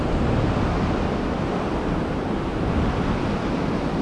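Sea surf washing and breaking steadily, with wind buffeting the microphone.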